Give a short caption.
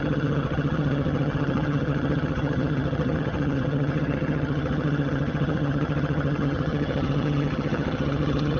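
KTM 350 EXC-F's single-cylinder four-stroke engine running steadily at low revs, close to idle.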